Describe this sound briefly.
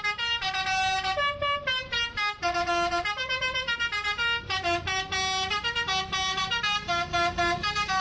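A tour bus's basuri telolet horn plays a long tune of quick notes stepping up and down.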